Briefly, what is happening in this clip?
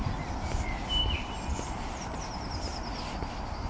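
Small songbirds calling.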